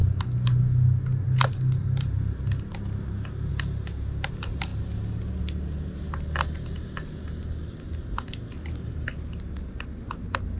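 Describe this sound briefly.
Eurasian tree sparrows pecking and cracking seeds in plastic feeding trays close to the microphone: quick, irregular sharp clicks and crunches.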